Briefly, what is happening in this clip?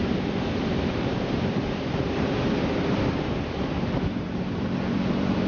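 A car driving along an open road: a steady engine hum under a rush of road and wind noise, with wind buffeting the microphone.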